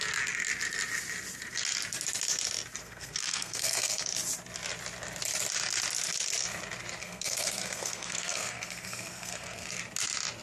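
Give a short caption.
Marbles rolling and clattering through a plastic marble-run toy, with many sharp clicks as they drop through the tubes and hit the plastic parts.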